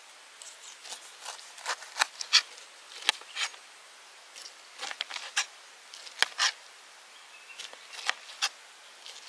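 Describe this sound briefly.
A kitchen knife cutting the rind off a whole pineapple.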